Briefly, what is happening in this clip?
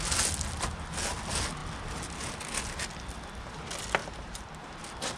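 Gravel being handled and dropped into a flower pot by hand: irregular crunching and rattling of small stones, with scattered sharp clicks.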